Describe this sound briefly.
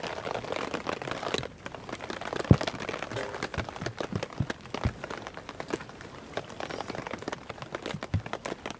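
Rain pattering steadily on a nylon tarp overhead, a dense hiss of drops with many small individual taps.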